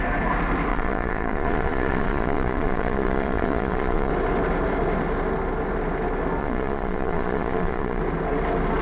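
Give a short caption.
London Overground Class 172 Turbostar diesel multiple unit standing at the platform with its diesel engines idling. The hum is steady.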